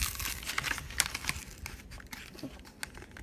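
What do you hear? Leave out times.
Pokémon card packaging crinkling and tearing as it is worked open by hand.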